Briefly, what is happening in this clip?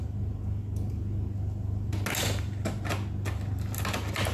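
Stationery being handled: scattered clicks, taps and short rustles of pencils, a cardboard crayon box and a tin pencil case.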